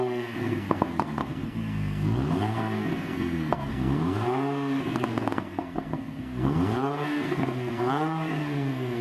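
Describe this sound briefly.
A 2003 Mini Cooper S's supercharged 1.6-litre four-cylinder engine breathing through a new Direnza cat-back exhaust, idling steadily.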